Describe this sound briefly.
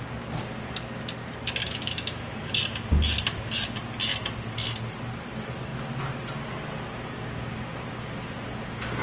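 Hand ratchet clicking in short runs and metal tools clinking as a drive belt is tightened on a V8 engine, over a steady low hum.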